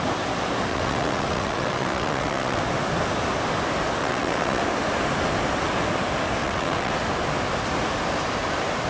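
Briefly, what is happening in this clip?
Ocean surf breaking and washing up on a sandy beach: a steady rush of waves.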